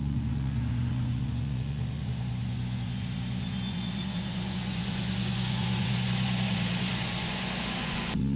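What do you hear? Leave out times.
Nissan 350Z's VQ35DE V6, breathing through Berk resonated test pipes, cold-starting in a garage: it cranks, catches with a rev flare and settles into a steady idle.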